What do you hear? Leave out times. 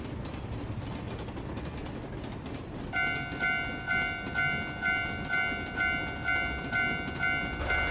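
A train rumbling and clacking along the rails.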